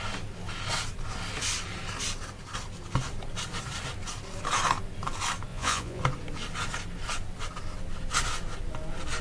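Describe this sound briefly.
Electric clothes iron sliding back and forth over photo paper on a copper-clad PCB for toner transfer, a run of short rubbing, scraping strokes.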